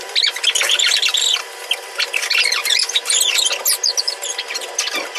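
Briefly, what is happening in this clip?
Wet sponge and rubber gloves squeaking against glazed floor tiles during scrubbing, in irregular high-pitched squeaks.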